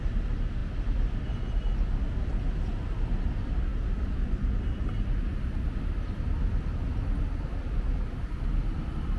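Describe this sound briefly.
Outdoor urban ambience: the steady rumble of road traffic, with a few brief high tones scattered through it.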